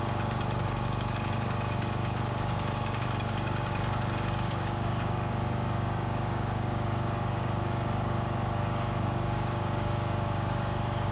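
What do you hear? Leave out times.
Kohler engine of a Toro LX460 lawn tractor running steadily.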